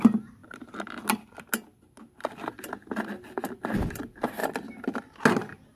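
Car fuel filler flap being opened and the fuel cap unscrewed by hand: a string of irregular clicks, taps and rattles that stops shortly before the end.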